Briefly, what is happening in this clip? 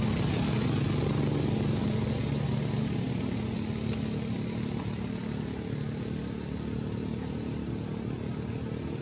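Motorcycle engine running close by.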